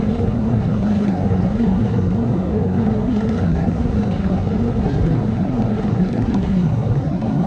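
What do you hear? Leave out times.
Boat motor running steadily with a low, even hum.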